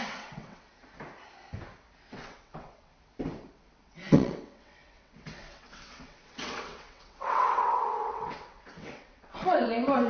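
Hand-held dumbbells being moved and set down: a series of separate knocks and clunks, the loudest about four seconds in.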